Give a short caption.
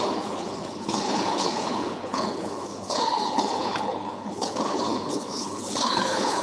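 Echoing indoor tennis-hall ambience: a steady low hum under a busy wash of reverberant noise, with a few sharp knocks of tennis balls being struck.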